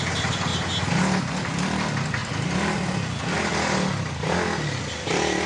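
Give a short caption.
Street traffic: engines of motorcycles and buses idling and moving off close by, a steady low drone.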